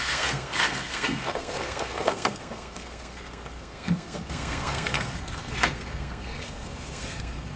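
Rustling and crackling of dry twigs and evergreen sprigs being handled and bound onto a twig wreath with twine, with a few sharp clicks.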